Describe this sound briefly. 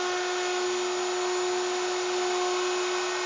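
Compact wood router running steadily with a high whine as it rounds over plywood box edges.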